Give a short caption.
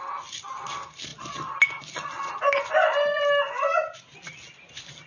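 Stone pestle grinding and knocking garlic, candlenut and pepper in a stone mortar (ulekan and cobek).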